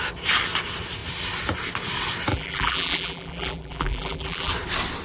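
Hands rubbing and sliding over folded cardstock, pressing the folds flat, with irregular paper swishes and a few soft clicks.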